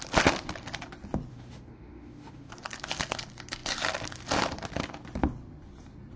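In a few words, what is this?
card pack wrapper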